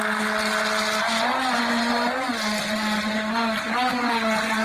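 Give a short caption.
Electric motor of a 1/12-scale radio-controlled Bluebird K3 model hydroplane whining steadily as the boat runs on the water, its pitch wavering up and down.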